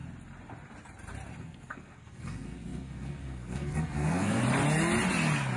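Suzuki Samurai's four-cylinder engine revving up hard under load as it climbs a rock ledge, rising in pitch to a peak about five seconds in and then dropping away. A loud rushing noise from the tyres and splashing water comes with the peak of the revs.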